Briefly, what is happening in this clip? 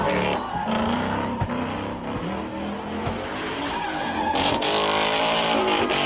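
Car engine revving hard in repeated surges while the tires squeal and skid, the car doing donuts or drifts.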